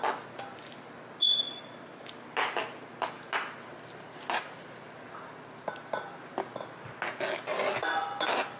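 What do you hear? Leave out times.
Kitchen utensils and dishes clinking and knocking against each other while food is prepared.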